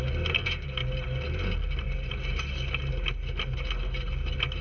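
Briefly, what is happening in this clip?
Trailmaster 150 go-kart's single-cylinder four-stroke engine running under throttle as the kart drives over rough dirt. Engine speed rises and falls, with rattles and knocks from the bumps.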